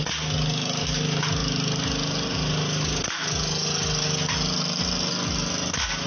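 Silenced airsoft pistol fired single shots: three sharp cracks roughly three seconds apart, with lighter ticks between them, over a steady low hum.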